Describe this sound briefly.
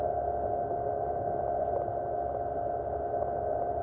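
Yamaha 40 hp two-stroke outboard motor running steadily under way at constant speed, an even drone with no change in pitch.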